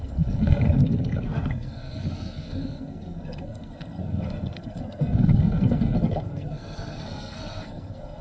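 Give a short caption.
Scuba diver breathing underwater through a regulator: a short hiss on each inhale.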